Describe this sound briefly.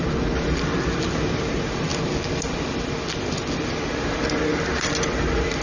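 Scattered small, sharp clicks and light ticks from a watch mainspring and its barrel being handled between nitrile-gloved fingers, over a faint steady hiss.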